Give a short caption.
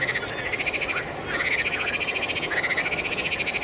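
A chorus of frogs calling: short, pulsed croaks repeated over and over, several overlapping, over a steady background hiss.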